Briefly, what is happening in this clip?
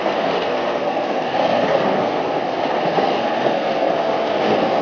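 Whitewater rushing steadily through a creek play hole.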